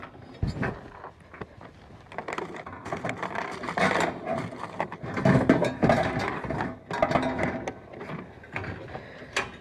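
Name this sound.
metal panels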